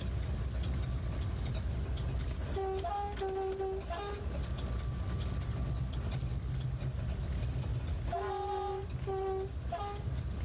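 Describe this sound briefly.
Diesel-electric locomotive EGM621's engine running steadily, heard from the cab.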